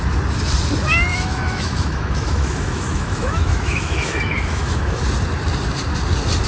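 A stray cat meowing: one clear meow a little over half a second in and a fainter one about three and a half seconds in, over a steady low rumble.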